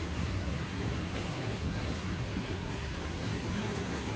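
Loaded trash cars of a Norfolk Southern freight train rolling past steadily, steel wheels on the rails.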